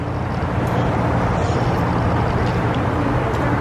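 A steady low hum with faint, even noise behind it.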